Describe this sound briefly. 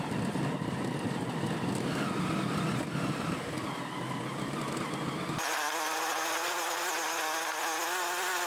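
Honda Verza motorcycle's single-cylinder engine running while being ridden.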